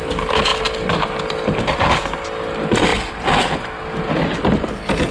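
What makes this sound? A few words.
kayak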